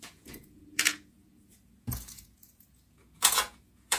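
Metal clinks and rattles from hands handling the CRT monitor's perforated sheet-metal shield: a few separate sharp knocks, the loudest about three and a half seconds in.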